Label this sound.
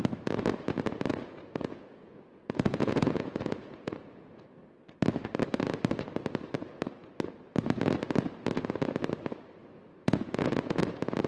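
fireworks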